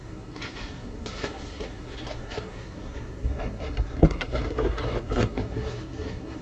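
Hands handling a half-inch MDF back panel laid onto a wooden night-light frame: light rubbing and small taps, then one sharp knock about four seconds in, followed by a short spell of rubbing and shifting as the board is pressed and settled into place.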